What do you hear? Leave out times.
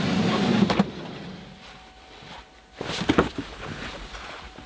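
Mercedes Sprinter van's sliding side door unlatching and rolling open.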